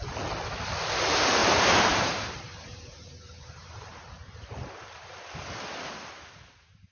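Small waves breaking and washing up a sandy beach: a surge of wash that peaks about one and a half seconds in, a smaller one later, then the sound cuts off abruptly about six and a half seconds in.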